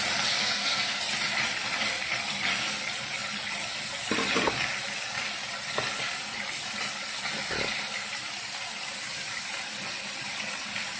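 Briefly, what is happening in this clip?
Fish slices shallow-frying in hot oil in a non-stick pan: a steady sizzle.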